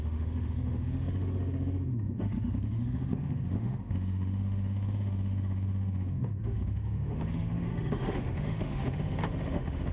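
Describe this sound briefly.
Demolition derby van's engine heard from inside its gutted cabin, running loud throughout and revving up and down as it drives around the arena.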